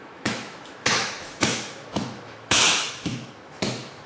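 A steady series of sharp strikes, a little under two a second, each trailing off briefly, with one louder strike near the middle.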